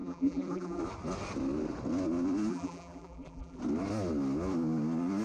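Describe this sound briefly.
GasGas EC 250 two-stroke enduro engine ticking over.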